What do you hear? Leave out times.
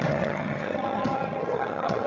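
Players' distant shouts echoing in a large indoor football hall.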